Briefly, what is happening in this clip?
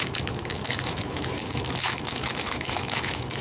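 Foil wrapper of a 1996 Signature Rookies Premier trading-card pack crinkling as fingers work it open at the seam, a steady run of small irregular crackles.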